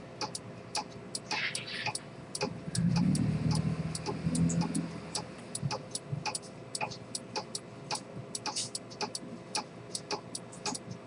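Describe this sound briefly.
Pocket chronometer with an Earnshaw detent escapement and a helical balance spring, ticking steadily.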